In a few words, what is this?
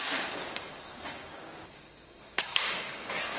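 air rifle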